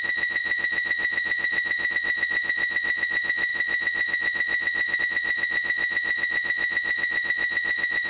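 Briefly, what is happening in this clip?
Looped high-pitched squeal of a boy's voice, held at one unchanging pitch without a break, with a fast, even flutter.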